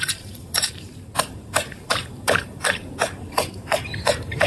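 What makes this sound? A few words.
ice chisel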